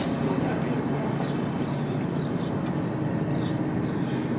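A steady, even engine drone, like machinery running.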